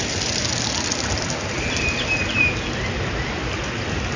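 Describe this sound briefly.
Creek water rushing steadily, the stream running high after rain, with a few short high chirps over it.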